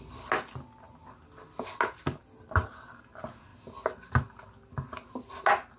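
Quiche shortcrust dough being kneaded by hand in a stainless steel bowl: irregular soft knocks and thumps of the hand and dough against the bowl, loudest about two and five seconds in. The dough is just coming together after a little water was worked in.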